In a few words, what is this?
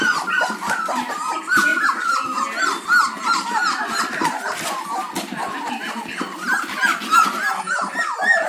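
puppy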